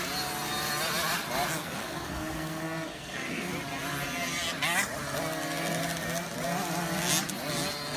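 Several 50cc motocross bikes racing together, their engines' pitch rising and falling as the riders open and close the throttle through the corners.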